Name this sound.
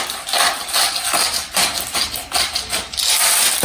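spice grinder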